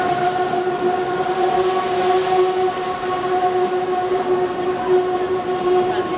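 Amtrak Northeast Regional passenger cars rolling past at slow speed as the train pulls into the station, with a steady pitched hum held over the rumble of the train.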